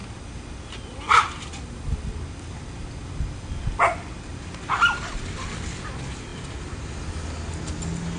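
Puppies yipping as they play: three short, high barks, the loudest about one and a half seconds in, then two more at about four and five seconds.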